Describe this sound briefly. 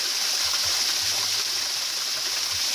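Steady rush of flowing river water, with a few faint low knocks.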